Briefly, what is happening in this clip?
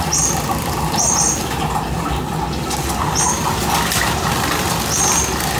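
A plastic cat toy clicking and rattling on a tile floor as it is batted and carried about, with short high chirps coming in clusters now and then.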